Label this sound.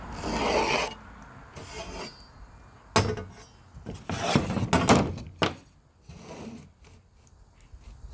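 power tool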